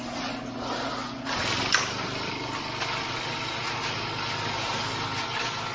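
Small gas engine of a vibrating concrete power screed running steadily as the screed is pulled across wet concrete. Its note shifts lower about one and a half seconds in, and a sharp click comes about two seconds in.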